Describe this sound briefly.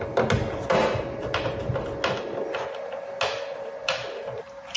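Scattered small clicks and taps as a battery and its cover are fitted into the battery compartment of a fingerprint handgun safe and worked with a small screwdriver. There are about six clicks.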